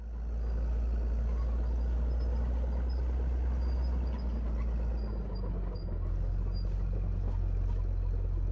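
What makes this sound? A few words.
bulldozer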